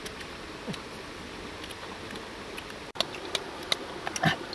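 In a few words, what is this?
fruit peeling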